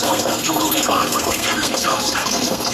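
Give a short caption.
Water pouring into a turtle tank from its filter outlet, a steady splashing trickle.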